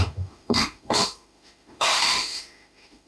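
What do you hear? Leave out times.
A spoon stirring cooked rice in a stainless steel frying pan, knocking and scraping against the pan in about a dozen sharp, irregular clinks.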